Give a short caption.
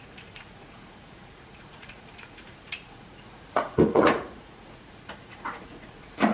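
Loaded 350 Legend cartridge and single-stage reloading press being handled: a faint click.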